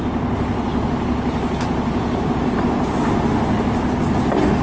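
Open-bench heritage trolley car running slowly along its track: a steady low rumble with a steady hum, and a single sharp clunk about four and a half seconds in.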